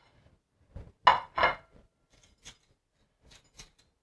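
Kitchen knife scraping and knocking against a ceramic plate as the last seeds are scraped out of a halved green pepper. Two louder scrapes come about one and a half seconds in, with a few light clicks before and after.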